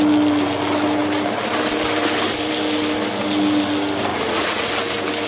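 Bissell CleanView upright vacuum running on carpet: a steady motor hum and rush of air, with light crunching and crackling as it sucks up small scattered debris.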